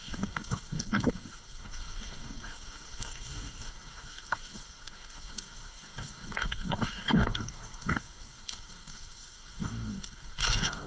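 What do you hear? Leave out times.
Underwater sound picked up by a submerged camera.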